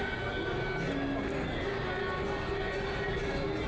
Men and women are quarrel, Traditional temple
Wanhua District, 貴陽街二段199號